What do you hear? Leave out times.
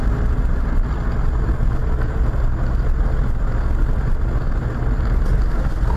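Car driving, with steady road and engine noise heard from inside the cabin through a dashcam.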